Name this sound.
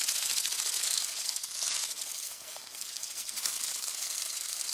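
toy drone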